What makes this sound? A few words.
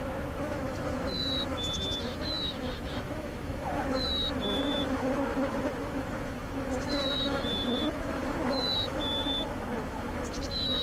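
fly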